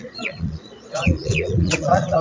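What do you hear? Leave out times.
Outdoor birdsong.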